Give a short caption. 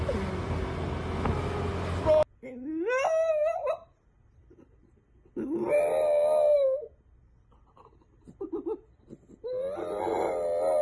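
A French bulldog howling: four long, wavering howls with short pauses between them, the first sliding upward in pitch.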